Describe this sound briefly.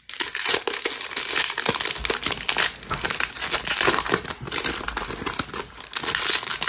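Foil wrapper of a Donruss football card pack being torn open and crinkled by hand: a dense run of crackling and tearing.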